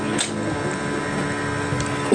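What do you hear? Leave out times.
Close-mic eating sounds: wet chewing and smacking of a handful of rice and fish.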